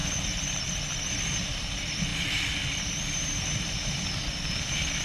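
Wind rushing over an action camera's microphone during a parachute descent under an open canopy: a steady low buffeting rumble with a hiss above it and a faint wavering high whistle.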